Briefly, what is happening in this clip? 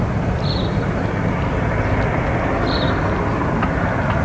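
ATR 72-600's twin Pratt & Whitney PW127 turboprops at climb power after takeoff, heard as a steady, distant drone.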